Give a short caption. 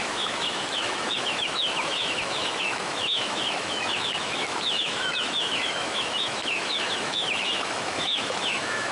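Birds chirping in a dense, unbroken chatter of quick high chirps over a faint steady outdoor hiss. A few chirps stand out louder now and then.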